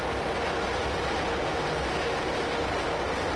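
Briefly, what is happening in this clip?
Metro train running, heard from inside the carriage: a loud, steady rumble with a steady tone held over it.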